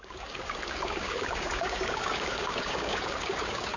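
River water running over rocks, a steady rippling rush that fades in over about the first second.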